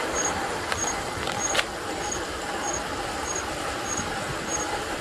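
Razor 750-watt electric motorbike being ridden: a steady rumble of tyres and wind, with a faint high pip repeating evenly a bit under twice a second.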